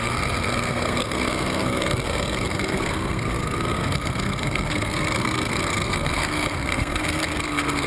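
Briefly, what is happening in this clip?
Ducati 1199 Panigale's Superquadro L-twin engine on track at speed, its note repeatedly climbing and dropping as the rider goes on and off the throttle through the gears.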